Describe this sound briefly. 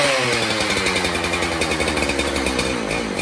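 Husqvarna 372 XP two-stroke chainsaw, just rebuilt with a new piston and cylinder, being pull-started: two short bursts.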